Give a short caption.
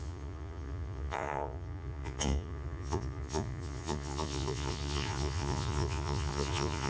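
Wire balloon whisk beating egg yolks and brown sugar in a glass bowl.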